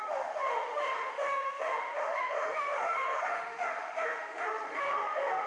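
Dogs yipping and barking without let-up, several high-pitched calls overlapping one another.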